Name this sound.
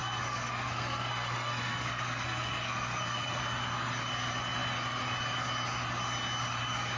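heat gun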